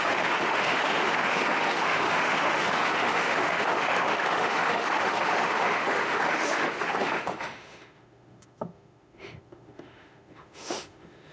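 Audience applauding: dense, steady clapping from a roomful of people that fades out about seven and a half seconds in, followed by a few faint scattered noises.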